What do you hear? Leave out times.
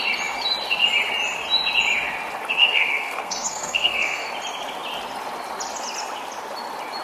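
Small birds chirping and singing, many short calls overlapping, over the steady gentle rush of falling water from a small waterfall.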